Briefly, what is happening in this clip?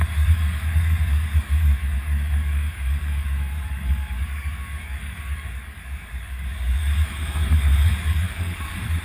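Wind buffeting a camera microphone in flight under a tandem paraglider.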